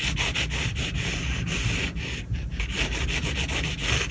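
Watercolour pencil scratching faintly on sketchbook paper in quick back-and-forth shading strokes, with a brief pause about halfway through.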